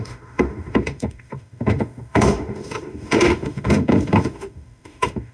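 Hard plastic knocks and thunks as a humidifier's plastic water tank is handled and seated on its base, the loudest clunk about two seconds in.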